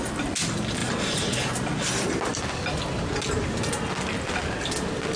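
Eating at the table: chopsticks clicking against rice bowls, a few sharp separate clicks over a low background.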